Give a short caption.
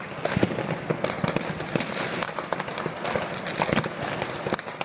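Fireworks and firecrackers going off all across a city at once.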